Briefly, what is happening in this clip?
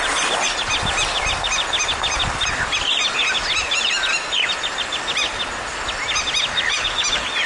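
Outdoor field ambience.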